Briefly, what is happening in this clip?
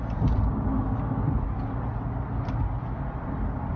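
Steady road and engine noise of a car cruising on a highway, heard from inside the cabin.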